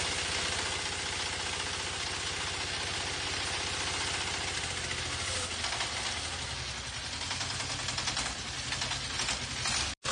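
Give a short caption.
Small engines of compact tracked machines running steadily with a rapid, even knocking beat.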